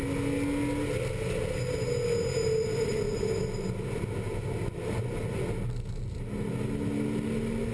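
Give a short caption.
2000 Porsche Boxster S's 3.2-litre flat-six engine heard from inside the cabin under hard driving on track, its pitch climbing again and again as it pulls through the revs.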